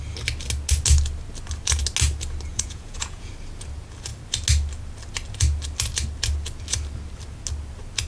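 Small, irregular metal clicks and taps from a pick worked in the keyway of a Bowley Rotasera disc detainer lock, turning its discs to clear them, with soft handling bumps as the lock cylinder is held and turned in the fingers.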